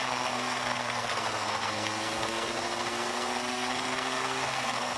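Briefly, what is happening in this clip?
Bambino go-kart's small engine heard from onboard at full throttle.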